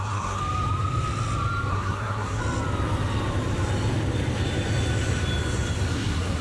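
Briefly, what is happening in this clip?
A train's multi-note air horn blows several long blasts, each pitch sliding down as the train passes.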